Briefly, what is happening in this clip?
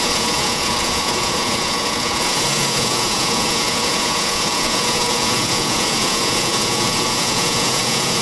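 Homemade electric model V8's DC motor and internal flywheel running with a steady hum.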